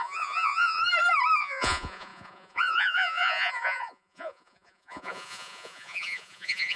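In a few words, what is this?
dog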